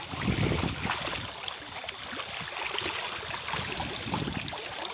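Fast-flowing stream water rushing steadily, with heavier low rumbles about half a second in and again near four seconds.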